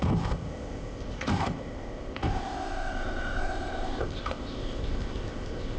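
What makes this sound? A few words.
power window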